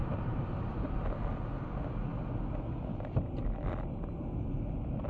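Steady engine and tyre noise inside a car driving on a wet road, with a sharp click just before three and a half seconds in.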